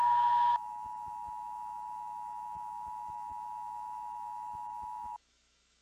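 Emergency Broadcast System attention signal: a steady two-note alarm tone from a TV broadcast. It is loud for just over a second, carries on more quietly, then cuts off suddenly about five and a half seconds in.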